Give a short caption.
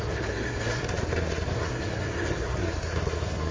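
An engine running steadily at a low idle.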